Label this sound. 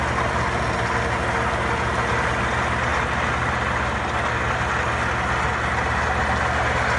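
tractor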